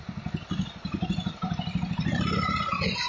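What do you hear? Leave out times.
Custom chopper motorcycle engine running at a low, pulsing idle.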